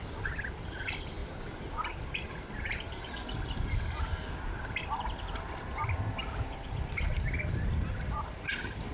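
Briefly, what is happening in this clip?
Young turkey poults peeping faintly while foraging: scattered short, high chirps throughout.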